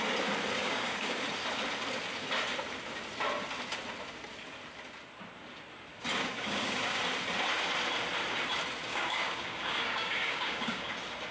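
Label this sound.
wrecking ball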